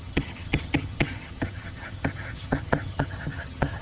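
Stylus tip tapping and sliding on a tablet screen while equations are handwritten: a faint, irregular run of light taps, about three a second.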